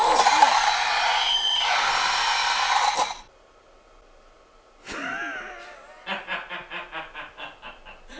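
Homemade electric bike's brushless hub motor making a loud, rough noise under throttle that cuts off abruptly after about three and a half seconds: the motor falling out of sync with its controller. Near the end a man laughs in short rhythmic bursts.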